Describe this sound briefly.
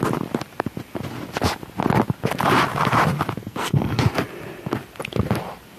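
Rustling, scattered clicks and knocks of a phone being handled and swung around.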